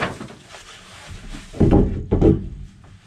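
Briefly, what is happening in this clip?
Pine shavings bedding pouring out of a bag onto a chicken coop floor, a dense rustling hiss with louder rushes, with hens clucking.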